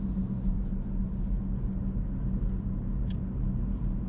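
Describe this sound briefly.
Inside the cabin of a 2017 BMW 116d cruising on the road: the 1.5-litre three-cylinder diesel engine runs steadily under a constant low rumble of tyre and road noise.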